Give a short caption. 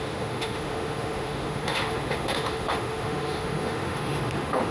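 Shetland Sheepdog puppies at play.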